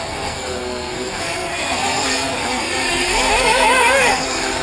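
Small glow-fuel two-stroke engines of 1/8-scale nitro RC buggies buzzing, several at once at different pitches. One engine is throttled up and down again and again, its pitch rising and falling, loudest about four seconds in as it passes.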